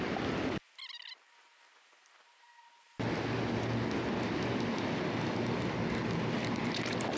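Baitcasting reel being cranked during a slow lure retrieve: a steady, gritty whirring. The sound cuts to silence about half a second in and returns about two and a half seconds later.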